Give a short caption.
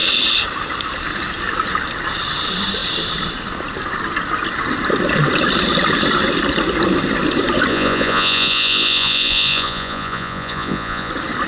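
A diver's scuba regulator breathing underwater.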